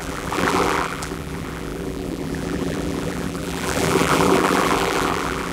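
Shallow seawater sloshing and washing over rocks in a tide pool. It swells twice: briefly about half a second in, then longer and louder from about three and a half seconds in.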